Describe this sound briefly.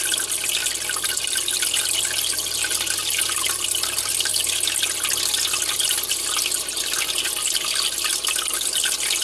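Steady trickling and splashing of aquarium water, full of small drips and bubble pops, as water returns to the tank's surface.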